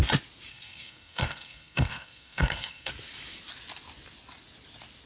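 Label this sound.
digging tool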